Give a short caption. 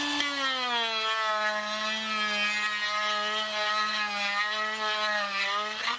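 Dremel rotary tool with a sanding drum grinding out an opening in a golf cart dash panel.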